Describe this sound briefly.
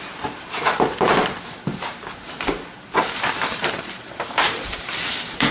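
Handling of old paper documents on a tabletop: a small hardcover booklet is closed and put aside, and papers rustle and slide, with a few sharper taps.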